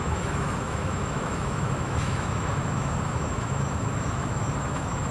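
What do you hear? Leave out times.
Insects drone steadily in a thin high tone.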